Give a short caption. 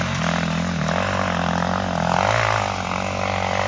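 Off-road race dirt bike engines running hard on a desert course.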